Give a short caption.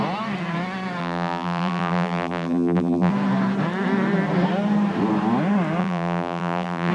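Several two-stroke 125cc motocross bikes racing, their engines revving up and down in overlapping rising and falling whines over a steady low hum.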